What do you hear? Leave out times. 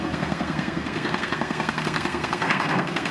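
Engine-driven soil compactor running with a fast, steady pounding rhythm as it tamps down the trench soil, over the running of heavy roadworks machinery.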